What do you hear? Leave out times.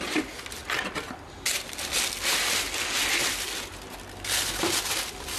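Tissue paper wrapping crinkling and rustling in several bursts as running shoes are unwrapped and lifted out of a cardboard shoebox.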